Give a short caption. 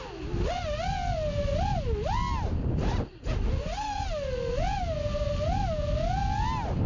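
FPV racing quadcopter's brushless motors whining, their pitch rising and falling with every throttle change, over a low rumble.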